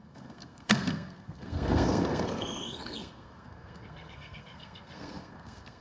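A sliding glass door gives a sharp knock about half a second in, then rumbles and scrapes for about a second and a half. A bird chirps twice near the end of that noise, and faint bird calls follow.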